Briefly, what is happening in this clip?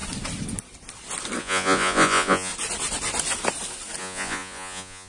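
Footsteps crunching and rustling through dry leaf litter in uneven bursts, with a few sharp snaps.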